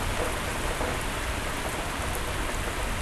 A big threatening storm, on a wet hot evening.
Court-St.-Étienne, Belgium